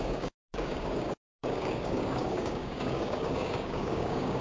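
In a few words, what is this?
noise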